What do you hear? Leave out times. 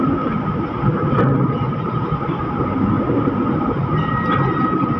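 Heavy diesel cargo-handling machinery at a container terminal running steadily, a low rumble with a constant high-pitched whine over it.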